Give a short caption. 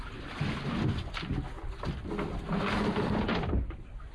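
Wind buffeting the microphone and sea water washing against a small outrigger fishing boat, with a few louder swishes and short knocks as the float and line are handled.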